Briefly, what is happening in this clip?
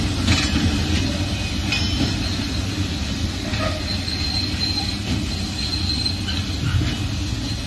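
Covered freight wagons rolling past: a steady rumble of wheels on the rails, with a few knocks at the rail joints and a thin, high wheel squeal that comes and goes.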